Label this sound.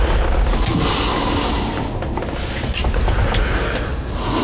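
bow handling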